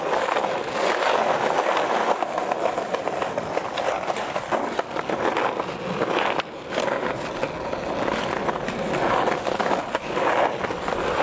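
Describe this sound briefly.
Skateboard wheels rolling over concrete paving, with sharp clacks of the board popping and landing several times.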